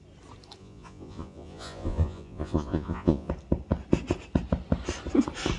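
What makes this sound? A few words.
puppy chewing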